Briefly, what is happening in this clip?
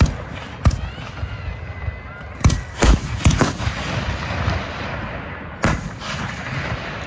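Fireworks display: aerial shells launching and bursting, more than a dozen sharp booms at irregular intervals over a low rumble.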